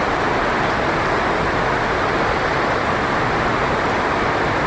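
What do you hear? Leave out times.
Steady rushing of water, an even roar that does not change.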